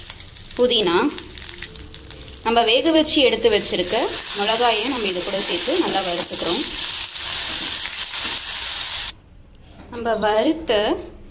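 Curry leaves and boiled red chillies sizzling in hot oil with whole spices in a kadai, stirred with a steel spoon. The sizzle grows stronger about three and a half seconds in and cuts off suddenly about nine seconds in.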